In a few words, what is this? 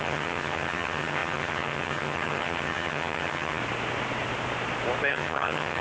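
crowd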